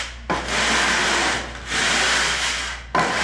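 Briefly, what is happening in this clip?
Hand float scraping and smoothing damp sand-cement mortar on a shower floor screed.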